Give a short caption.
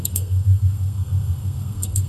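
Computer mouse clicking as polygon vertices are placed on a map.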